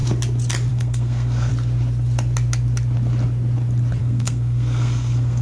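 Scattered sharp clicks and snaps, about nine of them, mostly in the first three seconds with one more a little past four seconds, as a puppy and a white-bellied caique play-bite each other. A steady low hum runs underneath.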